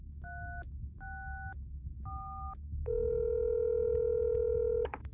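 Telephone keypad tones as three digits are dialled, 112, each a short two-note beep, followed by a steady ringing tone for about two seconds that cuts off with a click as the line is answered.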